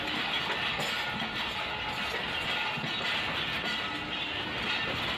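Karachi Circular Railway passenger train running on the track, heard from a coach doorway: steady noise of the wheels and coaches moving along the rails.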